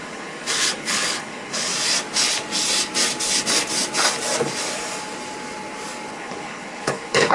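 Kitchen knife sawing through a rolled microfiber cloth on a wooden cutting board: two strokes, then about ten quick back-and-forth scraping strokes. Near the end come a few sharp, louder knocks as the cut cloth is handled on the board.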